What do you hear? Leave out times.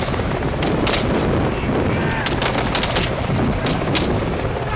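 Small arms firing blank rounds in a mock beach battle: many sharp shots at irregular intervals, some in quick runs, over a steady low rumble.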